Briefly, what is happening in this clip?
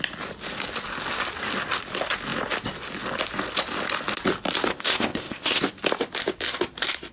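Hands pressing and squishing slime, a run of sticky crackles and pops.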